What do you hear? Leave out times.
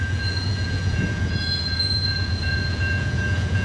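Train of iron-ore hopper cars rolling past: a steady low rumble of steel wheels on rail, with a constant high-pitched tone over it.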